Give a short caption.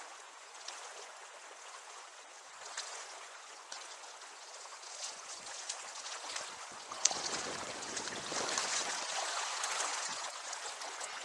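River current rushing steadily over rocks.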